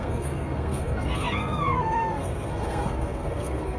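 A stray cat meowing once: a single drawn-out meow of just over a second that rises in pitch and then slides down.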